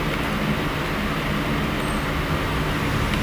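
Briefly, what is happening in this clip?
Steady hum of an electric fan unit running: a low, even drone with a faint hiss above it and no distinct events.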